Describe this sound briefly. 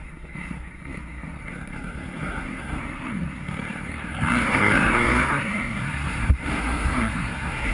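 Motocross dirt bike engine, ridden hard around a track with wind rush on the microphone.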